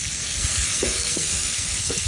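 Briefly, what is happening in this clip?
Onion, garlic cloves and green and red chillies sizzling in butter in a karahi as they are stirred.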